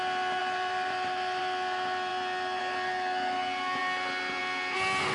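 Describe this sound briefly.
Motorcycle engine held at a steady high rev.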